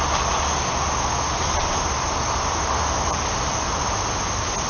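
Insect chorus: a steady high-pitched drone over a low steady rumble.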